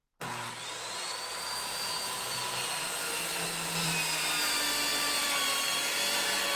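Corded circular saw running and cutting through 3/4-inch plywood, trimming the sheet's cut edge straight. The motor whine starts suddenly under half a second in, climbs briefly, then holds steady and sags slightly in pitch as the blade works through the wood.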